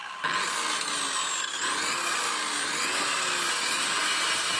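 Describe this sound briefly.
Handheld electric circular saw cutting slots into a hardwood block, its blade running loud and steady.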